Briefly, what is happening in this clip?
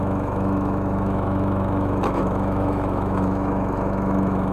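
Small gas engine of a walk-behind lawn mower running steadily at an even pitch while mowing grass.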